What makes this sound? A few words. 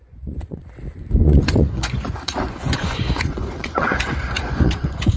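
footsteps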